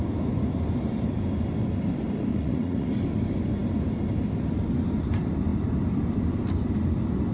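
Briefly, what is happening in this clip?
Steady low rumble of an idling vehicle engine, even and unchanging throughout.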